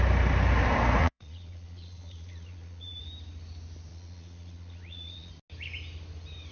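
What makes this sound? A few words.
kayak paddling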